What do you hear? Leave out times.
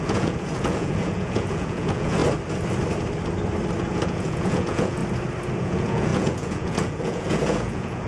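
Inside a MAN NL222 city bus under way: its rear-mounted six-cylinder diesel engine running steadily with heavy road noise, and frequent rattles and knocks from the bus body over a patched, bumpy road.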